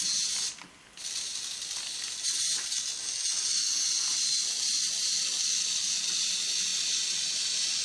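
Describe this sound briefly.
Cheap continuous-rotation hobby servos driving a small wheeled robot that carries a wooden tray and a water bottle.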